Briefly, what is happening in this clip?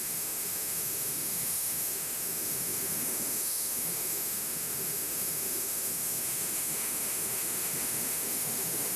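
Dry ice blaster nozzle spraying a steady hiss of compressed air and dry ice pellets into a car's front wheel well and suspension, without a break.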